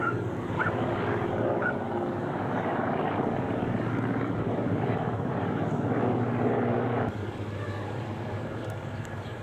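Firefighting helicopter with a water bucket slung beneath it, its rotor and engines running steadily as it flies overhead. The sound drops abruptly in level about seven seconds in.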